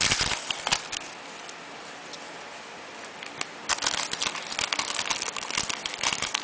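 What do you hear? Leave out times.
Thin clear plastic bag crinkling and crackling in bursts as a bar of handmade soap is slid into it and the bag is handled around the bar, with short pauses between.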